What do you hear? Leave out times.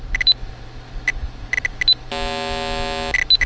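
PC internal-speaker beeps from an earthquake-mapping program.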